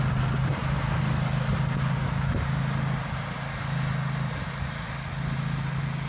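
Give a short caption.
Grillo Climber 9.18 ride-on mower's engine running steadily while it mows long grass, a steady hum that slowly fades as the mower moves away.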